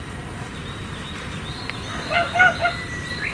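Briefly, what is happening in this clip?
Domestic geese and ducks calling.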